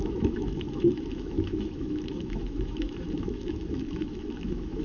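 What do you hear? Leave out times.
Muffled underwater noise heard through a GoPro's waterproof housing, a steady low rumble of water.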